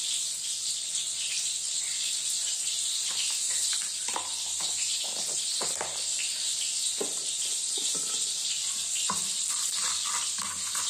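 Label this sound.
mortar and pestle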